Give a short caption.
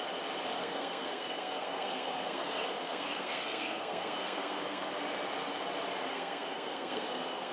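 Steady outdoor ambience.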